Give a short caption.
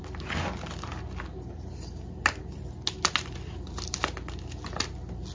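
Blocks of Ader gym chalk crushed and crumbled by hand in a bowl: irregular dry crunches and crumbling, with occasional sharper snaps as chunks break.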